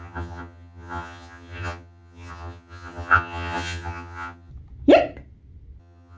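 Paper rustling and soft clicks as the pages of a hardcover picture book are turned. About four and a half seconds in comes one short, loud 'hic!', a voiced imitation of a hiccup.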